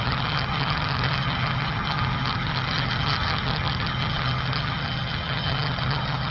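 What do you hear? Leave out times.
Farm tractor engine running steadily at a constant pace while pulling a round baler.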